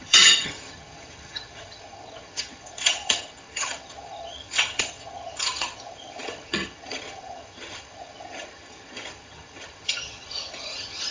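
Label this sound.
cutlery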